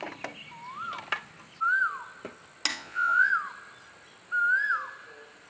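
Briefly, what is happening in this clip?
Clinks, knocks and rattles of tools and metal engine parts as a diesel generator set's engine is taken apart by hand.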